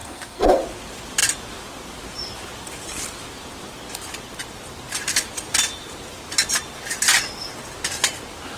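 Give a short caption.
Small twig fire crackling and snapping in a collapsible stainless steel wood-burning camp stove as sticks are fed in.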